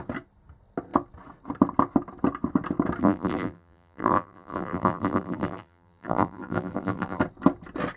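Screws being turned out of the lid of a plastic enclosure: about four bursts of rapid clicking and scraping, each a second or more long, with short pauses between.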